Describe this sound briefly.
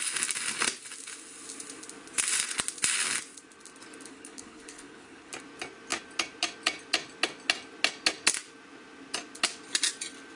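A 3.2 mm 7018 stick-welding electrode is scratched and tapped against steel to strike an arc, making repeated sharp clicks.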